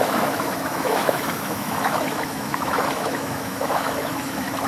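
Shallow river water splashing and gurgling in many small irregular splashes, over a faint steady hum.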